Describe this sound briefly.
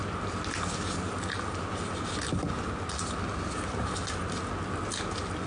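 Close-up eating of a soft filled crepe roll: moist bites and chewing with frequent small mouth clicks and lip smacks, over a steady faint hum.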